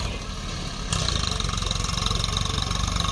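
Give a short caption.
Diesel engines of a JCB 3DX backhoe loader and a Swaraj 744 FE tractor running steadily while the backhoe loads mud.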